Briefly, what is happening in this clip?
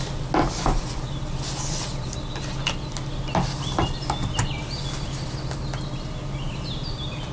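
Songbirds singing in woodland: repeated high chirps and quick descending warbled phrases, over a steady low hum. A few sharp clicks break in.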